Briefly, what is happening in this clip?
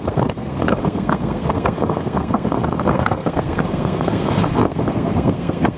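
Wind buffeting the microphone of a moving motorcycle in irregular gusts, over the steady running of the bike's engine and road noise.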